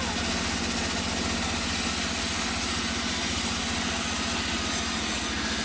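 Band saw mill cutting into an old teak log: the blade's hiss through the wood rises about one and a half seconds in, over the steady, evenly pulsing run of the saw's machinery.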